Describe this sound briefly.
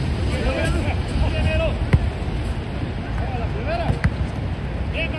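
Players calling and shouting to each other across a soccer pitch, with wind rumbling on the microphone.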